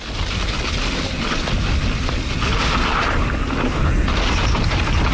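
A 2019 YT Capra full-suspension mountain bike riding down a slippery, muddy trail: wind buffets the GoPro microphone as a constant low rumble, over hiss from the tyres and scattered small rattles and ticks from the bike. The hiss grows louder for a second or two in the middle.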